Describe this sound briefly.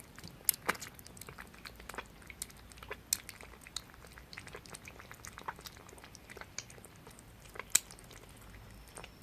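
Two kittens chewing soft food from shallow ceramic bowls, heard as a run of small, irregular wet clicks.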